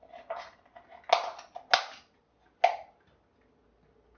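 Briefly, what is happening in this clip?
Thin aluminium drinks can being cut apart with a craft knife: a long run of irregular clicks, crackles and crinkles of the can's metal.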